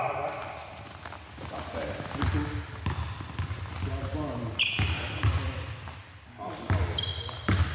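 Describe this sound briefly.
A basketball bouncing during a half-court street basketball game, with repeated sharp knocks throughout and players shouting.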